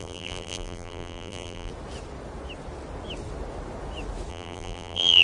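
Golden eagle chicks begging in the nest as they are fed: thin, high peeps that fall in pitch, repeated about every half to three-quarters of a second. One louder, longer call slides down steeply about five seconds in.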